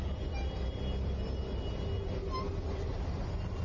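Heavy rain on a flooded street mixed with nearby vehicle engines running: a loud, steady rush over a deep rumble, with a faint short chirp about two and a half seconds in.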